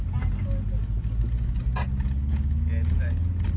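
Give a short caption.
Inside the cabin of a 2004 Subaru Forester driving over a rough dirt track: the flat-four engine drones under load.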